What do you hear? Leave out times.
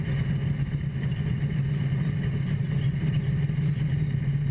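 Drift kart's small engine running steadily at an even pitch, heard close up from on board the moving kart.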